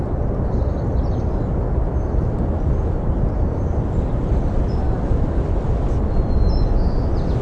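Steady outdoor ambience, an even background noise, with a few faint high bird chirps about half a second in and again near the end.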